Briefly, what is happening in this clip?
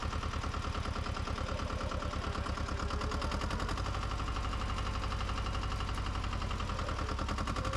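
Tomo Vinković TV 731 small tractor's engine running steadily under load as it pushes snow with its front blade, a rapid, even pulsing.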